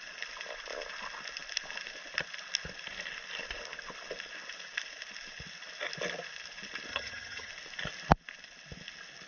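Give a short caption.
Underwater ambience picked up by a diver's camera: a steady hiss full of faint scattered clicks and crackles, with water gurgling.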